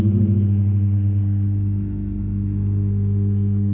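A steady low electrical hum with several even overtones, the kind of mains hum a microphone picks up. It wavers faintly for about the first second.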